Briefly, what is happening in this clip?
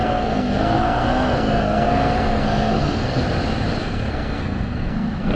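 Several off-road racing engines, ATVs and motocross bikes, revving hard on the track. Their pitch climbs and drops again and again with throttle and gear changes, overlapping one another.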